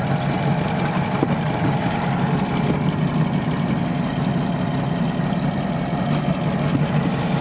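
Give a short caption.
Mid-2000s Honda 8 hp four-stroke outboard, a two-cylinder motor, running steadily at low trolling speed as it pushes the boat.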